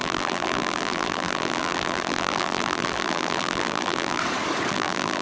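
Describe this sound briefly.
Shallow rocky mountain creek rushing steadily over and around boulders.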